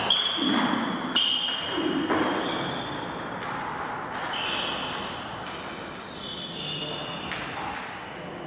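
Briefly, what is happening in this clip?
Table tennis ball being hit back and forth in rallies: quick runs of sharp ticks off the bats and bounces on the table, each with a short high ping, broken by brief pauses between points.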